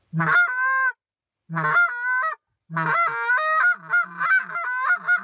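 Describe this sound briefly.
Homemade Canada goose (honker) call with a shaved-down light reed and a 7/8-inch mouthpiece, blown in a series of honks and quick runs of clucks, each note breaking from a low tone to a high one. It sounds kind of raspy and a little too easy to run through the notes, a sign that the reed is too light and the call should be tuned higher and stiffened.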